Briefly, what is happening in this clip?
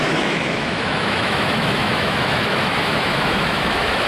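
A small moorland stream, the headwaters of the River Barle, rushing and tumbling down a stony channel and over a cascade. It makes a steady noise of flowing water that changes in tone a few times.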